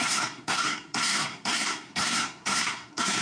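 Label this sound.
food processor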